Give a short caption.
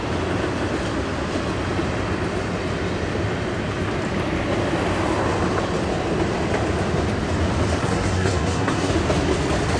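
Double-stack intermodal well cars of a freight train rolling past, a steady noise of steel wheels running on the rails.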